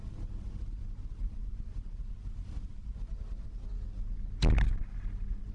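A Howard Hill longbow being shot: one sharp, loud thump of the string's release about four and a half seconds in, over a steady low rumble.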